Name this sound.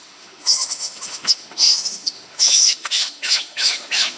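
baby monkey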